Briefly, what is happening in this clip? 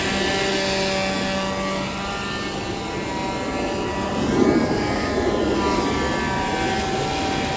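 Small foam RC plane's motor and propeller buzzing in flight.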